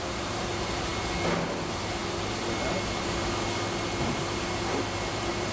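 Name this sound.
ventilation fan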